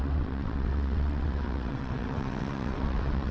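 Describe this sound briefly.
Steady city road traffic: a continuous rumble of passing cars and engines with a low hum underneath.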